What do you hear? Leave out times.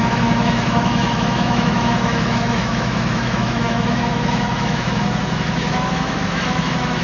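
Case IH JX100 tractor's diesel engine running steadily under load, driving a tractor-mounted three-row corn silage harvester as it cuts and chops standing corn and blows the silage out its spout. A continuous loud machine hum with steady whining tones from the harvester.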